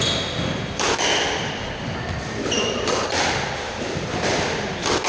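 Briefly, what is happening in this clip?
A squash rally.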